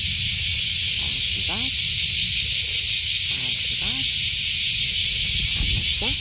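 Insect chorus: a steady, shrill, finely pulsing hiss, with a low rumble underneath.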